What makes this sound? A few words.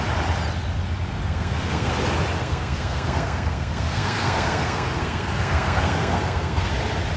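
ocean waves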